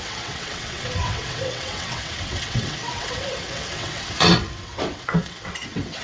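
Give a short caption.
Thick tomato sauce sizzling gently in a non-stick frying pan.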